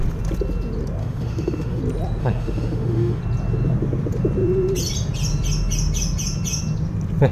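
Domestic pigeons cooing, a low wavering coo repeated over several seconds. Near the end comes a short, quick run of high chirps.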